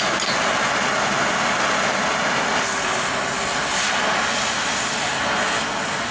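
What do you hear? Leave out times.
Gas torch flame hissing steadily while heating a steel cutting-rule blade.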